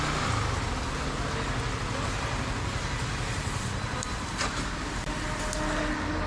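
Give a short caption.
Yamaha MT-15 motorcycle on the move in road traffic: a steady engine drone mixed with traffic noise.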